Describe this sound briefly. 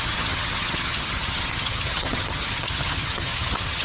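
Steady patter of rain, with scattered sharper drop ticks and a low rumble underneath.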